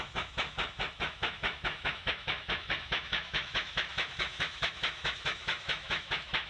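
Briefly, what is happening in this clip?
Steam locomotive 3801, a C38 class Pacific, working a train as it approaches.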